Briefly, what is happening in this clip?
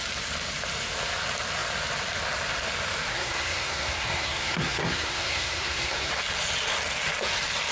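Ground beef and diced vegetables sizzling in a pot, stirred now and then with a silicone spatula that scrapes and clicks against the pot.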